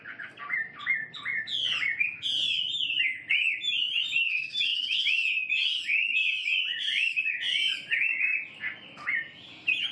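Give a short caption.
Caged songbirds singing almost without pause: fast, chirpy warbled phrases running into one another.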